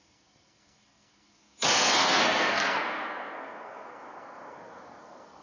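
A single shot from a Savage 12 FV rifle in 6.5 Creedmoor about one and a half seconds in, a sharp crack followed by a long echo that dies away slowly over several seconds through the forest.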